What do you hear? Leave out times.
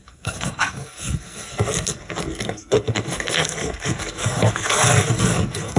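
Rustling, crinkling and scraping as plastic-sleeved papers and a paperback puzzle book are handled and slid around inside a cardboard box lined with shredded paper fill, with many small taps and clicks.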